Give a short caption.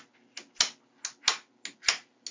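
Small neodymium magnetic balls clicking and clattering as they snap together, in scattered sharp clicks and quick runs of them.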